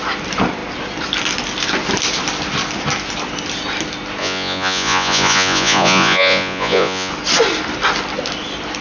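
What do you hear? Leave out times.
A Jack Russell terrier and a golden retriever play-fighting in a tug-of-war over a soft toy, growling in irregular bursts with short lulls.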